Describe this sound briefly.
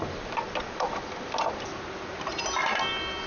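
Irregular clicks and knocks of objects being handled.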